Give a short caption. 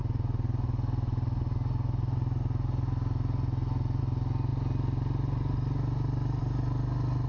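Quad bike (ATV) engine running at a steady cruising speed, heard from on board: an even low drone that holds the same pitch throughout.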